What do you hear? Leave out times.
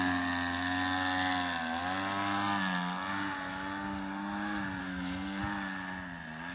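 DLE 55cc single-cylinder two-stroke petrol engine of a 2.2 m Sbach 342 RC aerobatic plane in flight, its pitch rising and falling again and again as the throttle and the plane's distance change.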